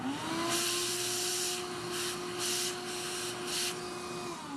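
Shop vac switched on: the motor spins up to a steady whine over a loud suction hiss that swells and drops as the nozzle works over the heater's burner and thermocouple. About four seconds in it is switched off and winds down, its whine falling in pitch.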